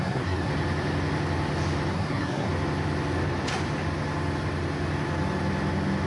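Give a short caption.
Frog concrete pump pushing concrete through its 125 mm delivery pipe: an engine runs steadily.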